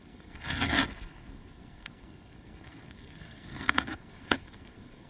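Short rustling, scraping bursts of a jacket sleeve rubbing against the camera, about half a second in and again around three and a half seconds in, over a faint muffled background.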